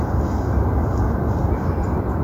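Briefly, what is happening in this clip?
Steady low rumble of wind on the microphone outdoors, with faint short bird chirps now and then.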